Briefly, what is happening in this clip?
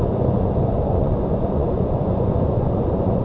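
Waterfall: a steady, deep rush of falling water that does not change in level.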